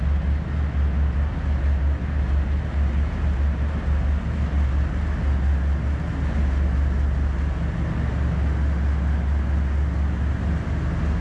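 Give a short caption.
Ship diesel engines running with a steady low hum as the bunkering tanker manoeuvres away alongside.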